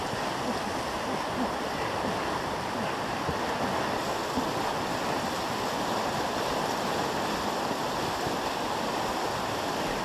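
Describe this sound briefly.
Fast, muddy floodwater rushing past in a steady, unbroken torrent, heard close up.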